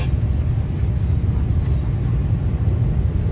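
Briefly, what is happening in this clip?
A plastic cup of iced coffee is handled and set down on a counter.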